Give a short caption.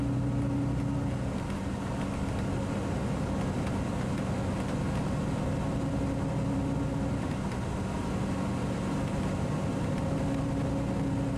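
Cummins Westport ISX12 G natural-gas engine of an MCI D4500CT coach running steadily under way, heard from inside the coach. It makes a constant low drone with a few held tones over a rushing background.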